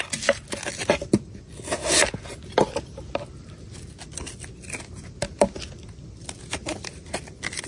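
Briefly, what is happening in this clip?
Chef's knife cutting through a white onion and knocking on a wooden cutting board.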